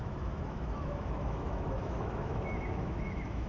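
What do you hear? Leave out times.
Night-time street ambience.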